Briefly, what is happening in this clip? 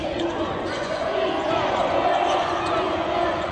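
Live basketball game sound in an arena: the ball bouncing on the hardwood court amid a murmur of voices and crowd noise, with sudden changes in level where clips are cut together.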